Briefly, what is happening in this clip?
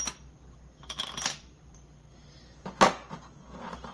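Steel bolts clinking against metal as they are set by hand into the bolt holes of a 4L60E transmission's front pump.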